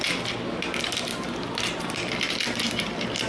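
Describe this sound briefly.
Small metallic clicks, scrapes and rattles of an FN 49 rifle's steel parts being handled as a coil spring and its guide rod are worked out of the receiver.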